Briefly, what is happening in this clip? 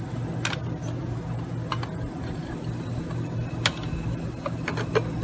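Scattered sharp clicks and taps as a propane cylinder's nozzle is handled against the PVC chamber fitting of a homemade potato gun, over a steady low hum.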